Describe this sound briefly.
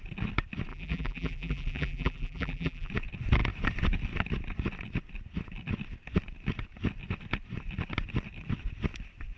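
Handling noise from an action camera strapped to a moving Border Collie's harness.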